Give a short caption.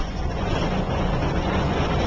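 Steady road traffic noise.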